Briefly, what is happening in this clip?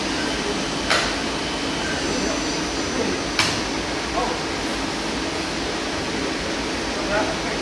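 Doosan Puma 2600 CNC lathe running.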